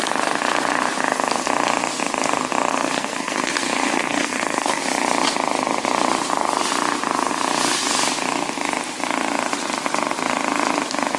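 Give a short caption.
Siamese kitten purring softly and steadily while being stroked.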